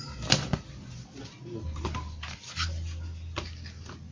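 Foam-board puzzle sheets and their thin card package being handled and shuffled: a few light taps and clacks as the boards knock together and are set down, over a low rumble.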